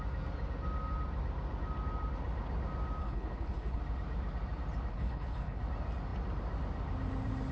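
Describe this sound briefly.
Liebherr wheeled excavator's diesel engine running steadily as the machine creeps along a lowboy trailer deck.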